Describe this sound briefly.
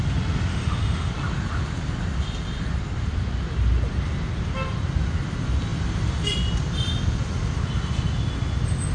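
Steady city road-traffic rumble with short vehicle horn toots sounding now and then.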